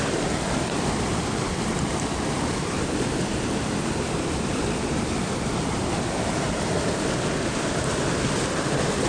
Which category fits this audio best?
Soundscapes > Nature